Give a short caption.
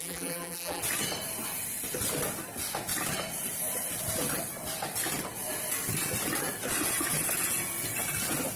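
Semi-automatic tube filling and sealing machine running: repeated metallic clicks and knocks from its turntable and air-driven stations over a steady hiss.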